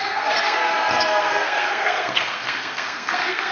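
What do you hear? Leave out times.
Basketball game sound in a gym: a ball bouncing on the hardwood court over a steady mix of players' and spectators' voices shouting and calling out, echoing in the large hall.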